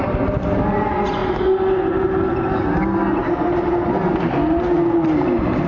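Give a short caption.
Live sound of an indoor basketball game: a ball bouncing on the court among many voices calling and shouting, echoing in a large gym.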